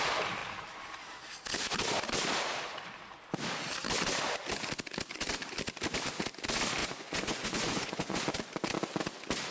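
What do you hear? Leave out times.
Ground-fired fireworks cakes going off in a dense barrage of rapid bangs and crackle.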